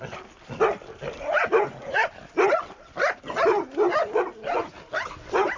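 Dog barking in quick, repeated barks, about two a second.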